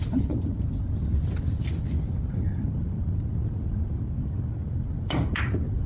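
Two sharp clacks of carom billiard balls striking each other, about a quarter second apart, over a low steady room hum.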